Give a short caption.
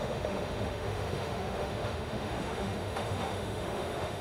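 A train running on rails.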